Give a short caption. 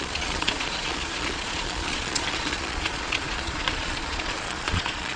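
Bicycle riding: steady tyre noise with a light crackle and scattered small clicks and rattles, over a low wind rumble on the microphone.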